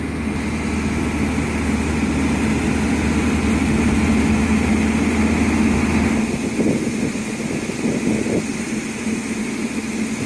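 Mobile crane truck's engine running steadily while the crane lifts a tram carriage body off a semi-trailer; the deepest part of the engine note falls away about two-thirds of the way through.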